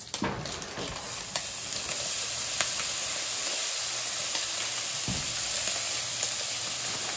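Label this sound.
frying pan sizzle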